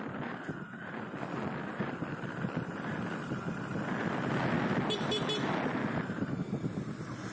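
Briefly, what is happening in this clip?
A two-wheeler riding along a road, its engine running under steady wind rush on the microphone.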